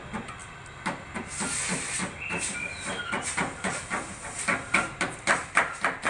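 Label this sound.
metal tools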